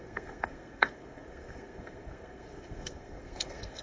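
Light clicks and taps of hard plastic model-engine parts being handled: a clear plastic cylinder head set against a plastic block. Scattered single clicks, the sharpest about half a second in, with a few more later.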